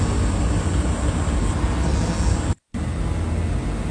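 Steady hiss of background noise with no distinct event. It is broken by a brief dead-silent gap a little under three seconds in.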